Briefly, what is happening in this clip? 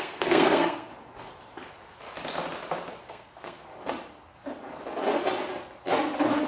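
A latex party balloon being blown up by mouth: several breathy blows into it.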